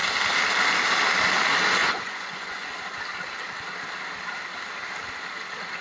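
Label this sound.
applause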